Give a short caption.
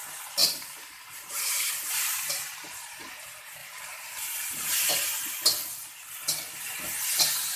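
Bitter gourd stir-frying in a steel wok: the oil sizzles in bouts as the slices are tossed, with repeated scrapes and clinks of a slotted metal spatula against the wok.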